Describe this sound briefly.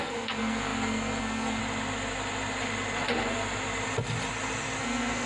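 Hyundai Robex 110-7 crawler excavator's diesel engine running steadily under hydraulic load while it digs.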